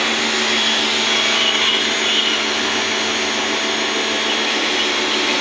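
Motor-driven pump or compressor running steadily with a hiss of spray, starting up right at the start.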